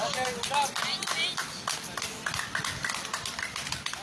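Young voices calling out on a ball field, over a fast, irregular run of sharp clicks or claps, several a second, that goes on throughout.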